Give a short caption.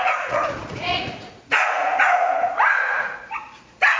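A dog barking over and over, excited high barks in quick clusters with short pauses, as it runs an agility course.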